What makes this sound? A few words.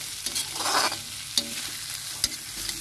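frying food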